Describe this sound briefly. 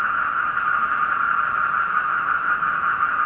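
A dense chorus of black-spectacled toads (Asian common toads) calling together, their calls merged into one loud, steady sound, with crickets chirping faintly and higher above it.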